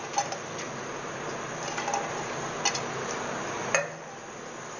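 Aluminium pressure cooker pot of soaked dal and water being handled: a few light knocks and clinks, the loudest about three and a half seconds in, over a steady hiss.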